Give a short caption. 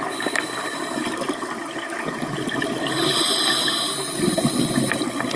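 Scuba diver breathing through a regulator underwater.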